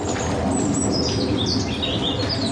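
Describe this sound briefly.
Asian small-clawed otters chirping.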